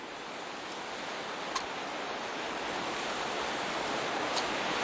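Rushing river water over rapids, a steady hiss that grows slowly louder.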